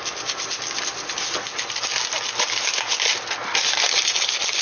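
Stiff nail brush with its bristles cut short, scrubbed fast over a metallic foil transfer sheet on a sewing machine's painted metal body, with the plastic carrier film crinkling under the hand: quick scratchy strokes, broken briefly about three and a half seconds in. The scrubbing presses the foil onto the gilding adhesive so it transfers.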